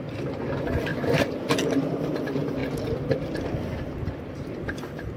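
A motor engine running steadily, a continuous mid-pitched hum, with a few light clicks over it.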